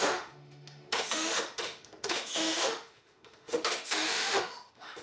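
Cordless impact driver driving screws into pine framing over plywood. It runs in about five short bursts of half a second to a second each, with a motor whine and the rapid rattle of its hammering action.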